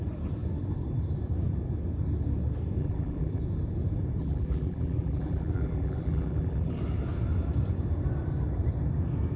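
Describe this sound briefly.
Outdoor background noise.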